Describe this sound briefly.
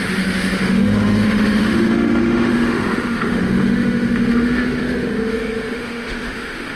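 Steady road and traffic noise around a moving bicycle.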